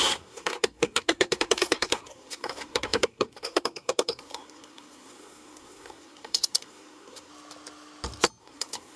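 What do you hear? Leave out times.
Metal parts clinking and rattling as they are handled and turned on an electric motor's shaft.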